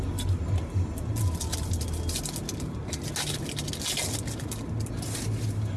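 A pack of Leaf Draft football trading cards being torn open, its wrapper crinkling in a run of short crackles and rustles. The loudest come about three and three and a half seconds in. A steady low hum from the car runs underneath.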